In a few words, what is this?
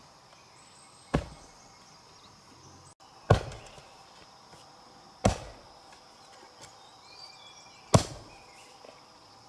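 digging tool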